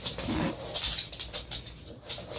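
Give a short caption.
Irregular plastic clicking and rattling from an expanding toy sphere as a cat tangles in it and it collapses and is dragged across a wooden floor.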